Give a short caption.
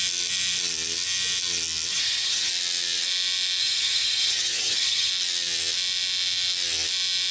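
Inkmachines Stingray X2 rotary tattoo machine running with a steady buzz at 8.5 volts, its gib screw backed out just over three full turns for a softer hit. The pitch wavers now and then.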